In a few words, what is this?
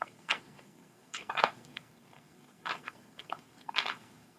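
bird climbing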